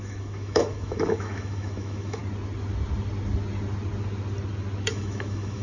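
A steady low hum with a sharp knock about half a second in and a fainter click later. Near the end an infant gives a short, wavering whimper.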